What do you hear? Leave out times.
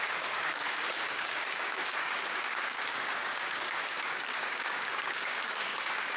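Audience applauding steadily, a dense, sustained clapping from a large seated crowd at the close of a live choral performance.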